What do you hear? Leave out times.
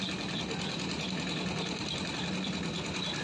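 Sugarcane juice crusher running with a steady, fast, even rattle.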